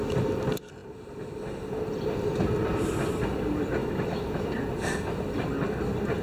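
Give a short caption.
Washington Metro Red Line train pulling into a station platform and slowing to a stop.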